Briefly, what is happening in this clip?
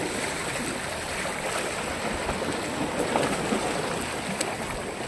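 Black Sea waves washing onto the shore.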